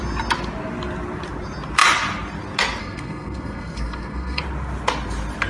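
Plastic parts of a baby rocker clicking and knocking as they are handled during assembly: two sharp knocks a little over one and a half and two and a half seconds in, with lighter clicks before and after.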